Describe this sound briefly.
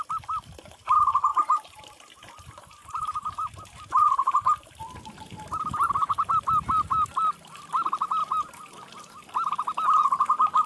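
Zebra doves (perkutut) cooing.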